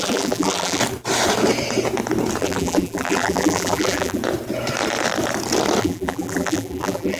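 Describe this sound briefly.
A cat's fur rubbing and brushing against the person and close to the phone's microphone: rustling and crackling in uneven bursts.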